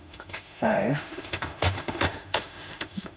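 Three sharp plastic clacks in quick succession about one and a half seconds in, then another near the end: a paper trimmer being set down on the work mat and card stock butted up against it.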